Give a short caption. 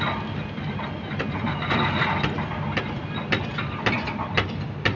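Kobelco hydraulic excavator's diesel engine running steadily as the machine swings and works its bucket in river stones, with repeated sharp clacks of rocks knocking against the steel bucket and each other.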